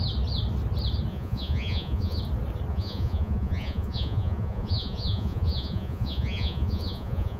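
A bird chirping over and over, short high notes about two a second, over a steady low rumble.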